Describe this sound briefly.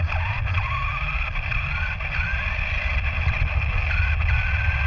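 RC buggy driving, heard from a camera mounted on the car: a heavy rumble of tyres and wind with a motor whine that rises and falls with the throttle.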